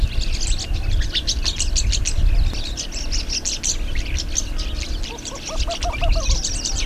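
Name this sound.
birds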